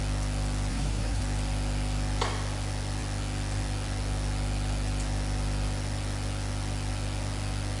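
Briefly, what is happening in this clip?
Steady electrical mains hum with a background hiss.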